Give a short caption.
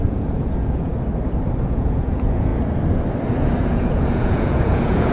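Steady low street-traffic rumble.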